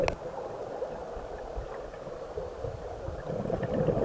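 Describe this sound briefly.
Scuba diver breathing through a regulator underwater.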